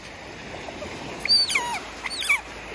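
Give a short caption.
Pet otter chirping: short high-pitched calls, each falling in pitch, in scattered bunches over the steady wash of small surf.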